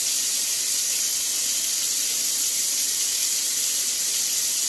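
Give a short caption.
Kitchen faucet running steadily into a stainless steel sink, an even hiss of water.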